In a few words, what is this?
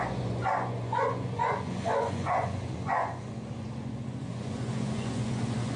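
dog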